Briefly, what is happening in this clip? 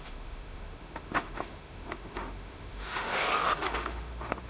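A sheet of paper crinkling in the hands and being sliced by a Scandinavian-grind knife to test its freshly touched-up edge. Scattered crackles and clicks.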